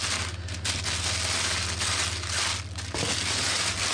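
Tissue paper crinkling and rustling in repeated bursts as it is folded and pressed down over the contents of a box, over a low steady hum.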